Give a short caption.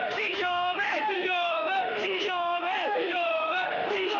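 Football supporters singing a chant together, many voices loud and close to the microphone.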